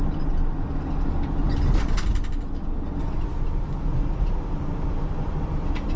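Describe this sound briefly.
Inside a van's cabin while it is driving, there is a steady low drone of engine and road noise, with scattered short clicks and rattles.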